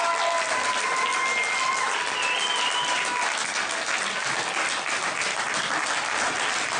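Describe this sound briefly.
Audience applauding, a steady run of dense clapping.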